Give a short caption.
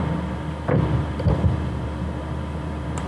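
Computer mouse clicking: a dozen or so short, irregular clicks, some in quick pairs like double-clicks, over a faint steady hum.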